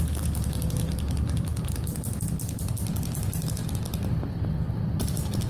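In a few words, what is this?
kitten claws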